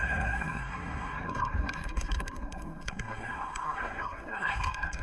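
Radio-controlled model airplane's motor heard up close, revving up and down as it taxis: its pitch falls, holds, then rises and falls several times, with a sharp rise about four and a half seconds in followed by a long fall. Scattered clicks and a low rumble run under it.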